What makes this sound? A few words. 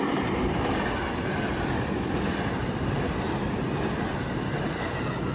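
train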